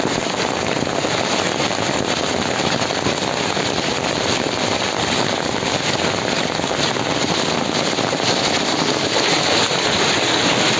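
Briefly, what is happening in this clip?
Heavy hail pelting down on a street and parked vehicles: a steady, dense clatter of countless small impacts, even throughout.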